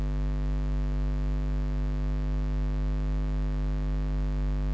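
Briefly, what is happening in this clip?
Steady electrical mains hum: a low, unchanging buzz with a stack of overtones above it, picked up by the screen-capture recording's microphone input.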